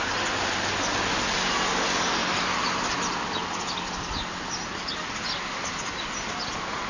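Road traffic passing: a steady rush with a low engine hum that fades about four seconds in, and small birds chirping high above it.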